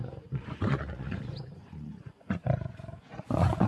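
Lions growling and snarling as they fight over a warthog carcass, in rough, uneven bursts, with a louder outburst near the end.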